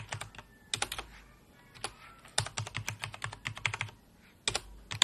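Computer keyboard being typed on: runs of quick keystroke clicks with short pauses between them, the longest run a little past the middle.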